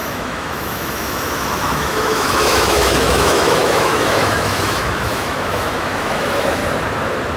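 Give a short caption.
An electric commuter train moving through the station.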